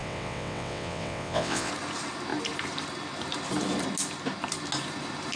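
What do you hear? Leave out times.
A wooden spatula stirring coconut milk into a thick mutton curry in a stainless steel pan: soft wet stirring with scattered light knocks of the spatula against the pan.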